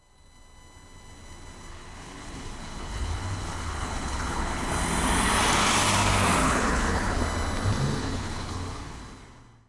Sound effects > Vehicles
VEHBy-Tascam DR05 Recorder, CU Toyota Highlander, Pass By Nicholas Judy TDC
A Toyota Highlander passing by.
car, pass-by, Tascam-brand, Tascam-DR-05, Tascam-DR05, toyota-highlander